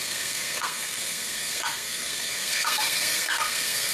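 Chopped celery sizzling in olive oil in a stainless skillet, with five sharp clicks about a second apart as a metal spoon knocks chopped onion out of a measuring cup into the pan.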